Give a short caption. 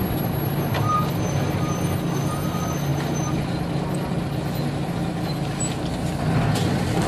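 Nissan Diesel KK-RM250GAN bus's diesel engine running at low revs.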